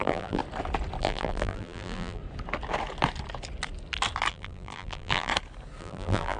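Clear plastic lure box being handled and rummaged through: a run of sharp clicks, clatters and scrapes of plastic and lures, with fabric from a sleeve rubbing close to the camera.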